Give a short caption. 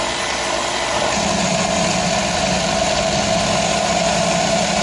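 Electric hand mixer running, its twin beaters whipping vegetable cream in a plastic bowl.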